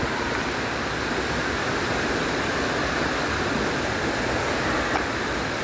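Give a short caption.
Steady rush of water falling from a pool's rock-wall waterfall feature and splashing into the pool.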